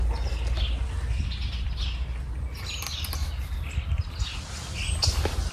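Small birds chirping now and then, short high chirps over a low steady background rumble.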